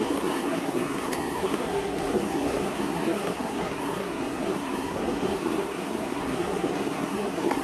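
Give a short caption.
Shallow creek water running and swishing as a plastic gold pan is dipped and swirled in it to wash gravel. The sound is a steady water noise with a few faint clicks.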